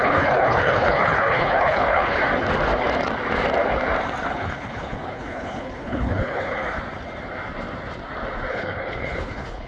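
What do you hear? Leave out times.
Airbus A330's jet engines on the landing roll.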